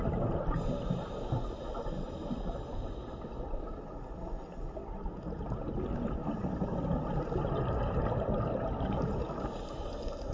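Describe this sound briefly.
Scuba diver breathing through a regulator underwater: short hissing inhalations alternating with longer bubbling exhalations, several breaths over the stretch.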